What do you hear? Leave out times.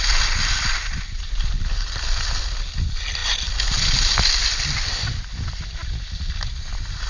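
Edges scraping and carving across packed, groomed snow during a downhill run.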